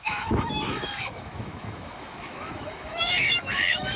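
Steady rumble of a boat's engine and wind on the microphone. Short high calls come over it about a second in and again near the end.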